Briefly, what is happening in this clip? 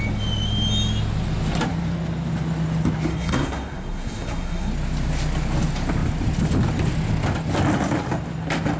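Mack MR garbage truck's diesel engine revving as the truck pulls away.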